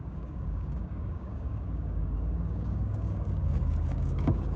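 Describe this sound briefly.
Low engine rumble, growing gradually louder.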